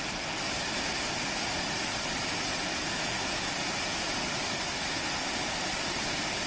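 Waterfall spilling over rock into a plunge pool: a steady, even rush of falling water.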